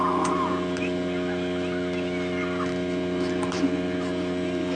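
Steady low electrical hum made of several even tones, with faint scratching of a pencil on paper and a couple of small clicks about three and a half seconds in.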